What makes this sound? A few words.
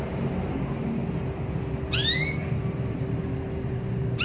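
canary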